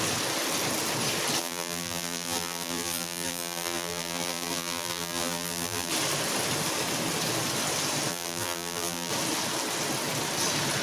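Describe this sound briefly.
Potato-onion pakoras deep-frying in hot oil in a kadhai: a steady sizzle and bubbling of the oil.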